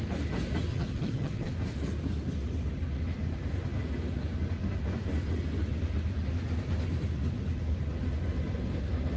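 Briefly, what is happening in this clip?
Freight train cars (covered hoppers, a tank car and boxcars) rolling past at speed.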